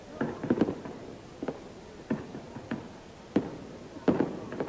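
Aerial fireworks bursting in an irregular series of sharp bangs, about eight of them, some coming in quick pairs, each with a short echo.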